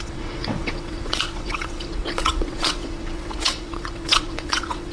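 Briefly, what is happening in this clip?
Close-miked mouth sounds of a person eating cherry jubilee ice cream.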